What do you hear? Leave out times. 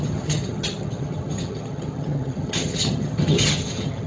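A dog and an Abyssinian cat play-fighting on a laminate floor: scattered soft taps and scuffles of paws and claws, coming in irregular clusters.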